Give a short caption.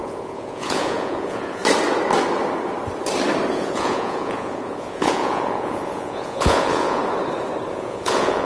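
Tennis ball struck by rackets and bouncing on an indoor court during a rally.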